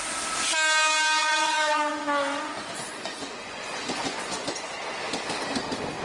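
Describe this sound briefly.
Indian Railways WAP-4 electric locomotive hauling an express past at speed.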